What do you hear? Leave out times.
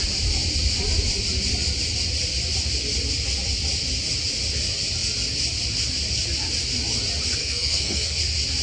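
Cicadas singing in a continuous, steady high buzz with a fine rapid pulse.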